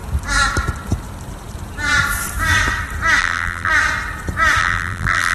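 A bird calling: one call about half a second in, then a run of about six calls spaced under a second apart, each a short arching cry.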